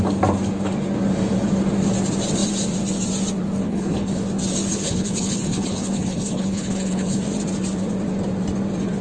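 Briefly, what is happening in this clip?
Hands rubbing and scrubbing whole lemons with coarse white grains in a glass bowl, a continuous gritty rubbing over a steady low hum.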